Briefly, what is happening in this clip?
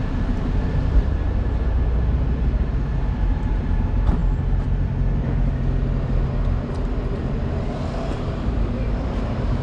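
BMW M5 Competition's twin-turbo V8 idling steadily through an Akrapovic exhaust, a low, even rumble with no revving.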